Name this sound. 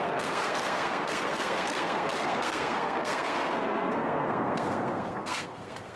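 duck wings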